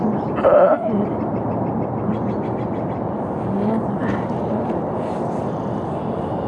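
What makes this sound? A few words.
sheep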